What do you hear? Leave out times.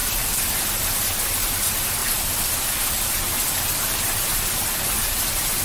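Heavy rain falling steadily onto a flat concrete rooftop and the trees around it: a dense, even hiss of drops splashing into standing water, with fine spatters throughout.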